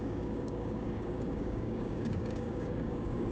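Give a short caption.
Steady driving noise inside a Toyota HiAce van's cab: engine and tyres running on a wet road in stormy weather.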